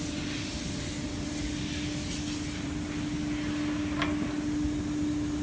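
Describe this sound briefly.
Profile sanding machine running: a steady motor hum under the hissing rub of its sanding rollers on wooden panels.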